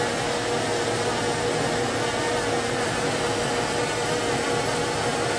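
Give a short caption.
Steady hiss of a hand-held glassworking torch flame playing on hot glass turning in a glass lathe, with a steady hum beneath it.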